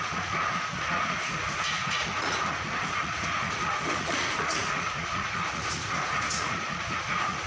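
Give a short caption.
A steady mechanical hum with hiss from a switch-moulding workshop.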